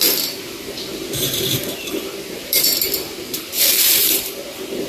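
Dry herbs and rose petals rustling and crackling as they are picked up by hand and dropped into a glass teapot, in several short bursts, the loudest about four seconds in.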